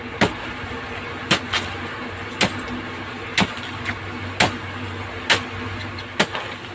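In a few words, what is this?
machete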